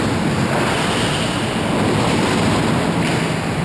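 Indoor ice-rink ambience during a hockey game: a steady, echoing wash of skates on ice and distant play, swelling briefly about halfway through.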